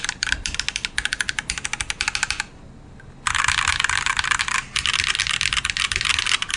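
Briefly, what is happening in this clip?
Typing on a mechanical keyboard with tactile switches: quick runs of keystrokes with short pauses between them.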